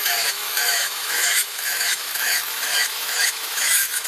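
Electric angle grinder with an abrasive disc grinding the steel blade of a forged cleaver, a steady motor whine under a harsh grinding hiss that swells and fades about twice a second.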